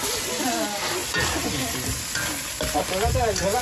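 Shrimp sizzling in a stainless steel wok while a metal spoon stirs them, with a few sharp clinks of the spoon against the pan.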